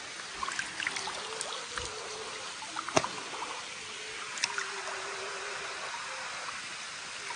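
Shallow water trickling and splashing lightly as hands work a fish out of a cast net, with a few scattered sharp clicks.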